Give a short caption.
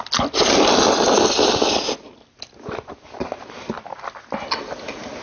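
Close-miked eating of jajangmyeon: black-bean-sauce noodles slurped in several long, loud pulls.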